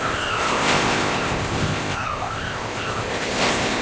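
Wind buffeting the microphone: a rushing noise that swells and eases, loudest about a second in and again near the end.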